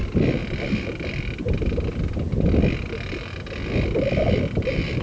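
Gusty wind buffeting the microphone aboard a boat at sea, in uneven low rumbling surges over a steady higher hiss.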